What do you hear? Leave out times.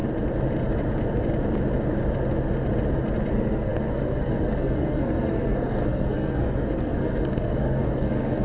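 Car cruising at expressway speed through a road tunnel, heard from inside the cabin: a steady drone of engine and tyre-on-road noise with a constant low hum.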